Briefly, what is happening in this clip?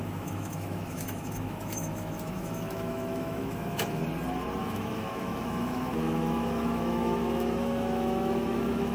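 Excavator's diesel engine running steadily as the machine travels along the road, heard from inside the cab.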